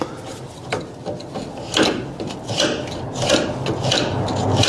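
Six sharp metallic ticks, evenly spaced about two-thirds of a second apart, starting about one and a half seconds in: a hand scriber tapping against the steel of a rear chassis crossmember while a cut line is marked along a metal straight edge.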